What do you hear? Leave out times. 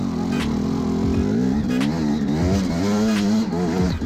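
Two-stroke dirt bike engine revving up and down again and again as the rider works the throttle.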